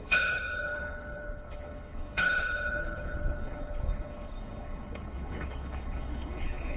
Monte Pellegrino Palermo (Romansound)
Campane del campanile di S. Rosalia H. 12,390(edirol R-09HR)
SIC, Italia